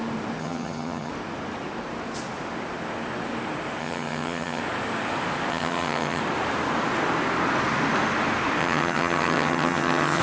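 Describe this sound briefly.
Vintage single-deck coach's engine running as it pulls away, mixed with street traffic, growing louder.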